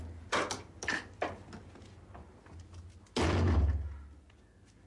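Wooden door knocked and bumped a few times, then a loud heavy bang with a deep boom about three and a half seconds in, as a door is slammed or struck hard.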